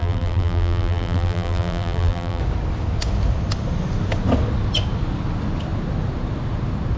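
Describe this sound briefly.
Riding noise of a bicycle heard through an action camera's microphone: a steady rumble of wind and tyres with scattered sharp clicks and rattles.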